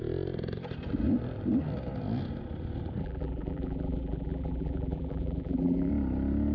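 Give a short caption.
Two-stroke dirt bike engine on the throttle, its pitch rising and falling over and over as the rider works it up and down over rocky trail.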